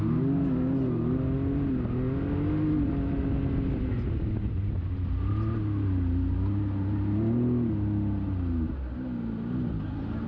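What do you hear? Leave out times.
Can-Am Maverick X3 XRC Turbo's turbocharged three-cylinder engine driving over sand dunes, its revs rising and falling repeatedly with the throttle.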